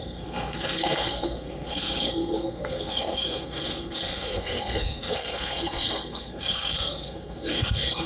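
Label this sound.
knife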